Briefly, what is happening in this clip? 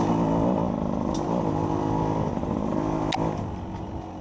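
Enduro motorcycle engine revving up and down as it is ridden through a race course, with sharp knocks and clatter now and then.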